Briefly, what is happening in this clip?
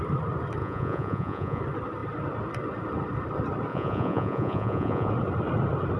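Steady rush of wind and road noise from a moving scooter.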